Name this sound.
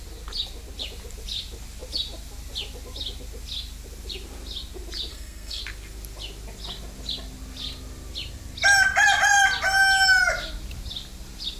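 rooster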